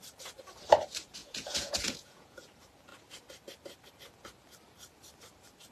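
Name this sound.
paintbrush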